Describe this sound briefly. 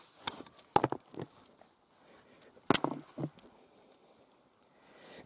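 Quartz rocks knocking on stone and loose quartz rubble crunching as the blocks are handled and shifted.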